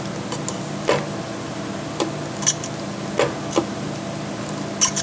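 Soldering iron pressing copper solder wick onto circuit-board pads to soak up old solder, with a handful of faint, irregular ticks roughly once a second over a steady low hum.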